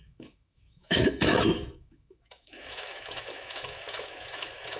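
A person coughs loudly a little over a second in, then the sewing machine starts stitching about two and a half seconds in, running steadily with rapid, even ticking as the needle works through the hooped fabric.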